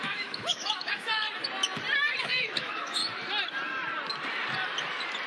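Basketball being dribbled on a hardwood court, the bounces landing roughly once a second, over the steady noise of an arena crowd.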